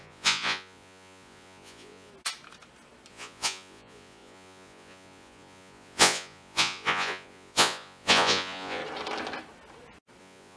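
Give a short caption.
Cap-firing model pistols, a Hi-Power model gun first, shooting caps: a string of sharp cracks at irregular spacing, about twenty in all.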